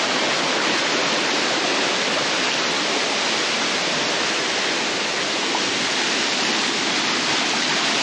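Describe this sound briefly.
A waterfall rushing steadily, a full flow after heavy rain the day before.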